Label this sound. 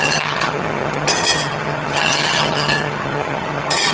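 ice in shaker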